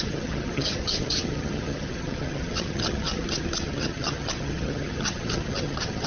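Nail file rasping across a shellac-coated fingernail in short, quick, faint strokes, with a pause after about a second and a half before a faster run of strokes. This is filing to rough up the shellac before it is taken off with remover.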